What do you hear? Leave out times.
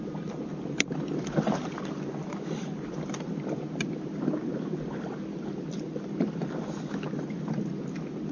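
Kayak on the water: a steady wash of water against the hull.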